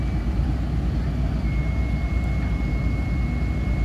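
Steady low rumble of heavy crane diesel engines holding a steel bridge girder in a lift, with a thin high-pitched tone that drops out about half a second in and comes back about a second later.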